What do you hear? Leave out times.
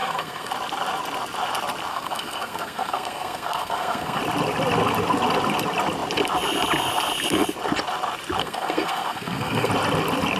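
A scuba diver breathing through a regulator, heard underwater.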